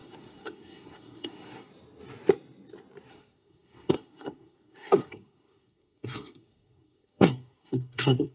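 Foam-board model pieces joined by small disc magnets being handled and pulled apart: soft rustling at first, then a series of sharp clicks and light knocks as the magnets let go and the pieces are set down on the desk.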